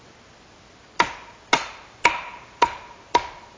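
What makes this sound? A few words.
hammering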